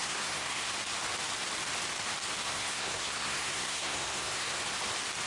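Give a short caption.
Steady rain: an even, bright hiss with faint, scattered drop ticks.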